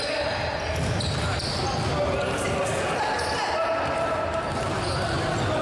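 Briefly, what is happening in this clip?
Futsal game sound in an echoing sports hall: the ball kicked and bouncing on the wooden court, with many short sharp strikes, under indistinct shouting voices.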